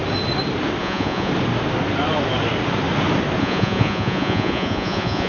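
Steady wash of ocean surf on a beach, with people's voices chatting faintly in the background.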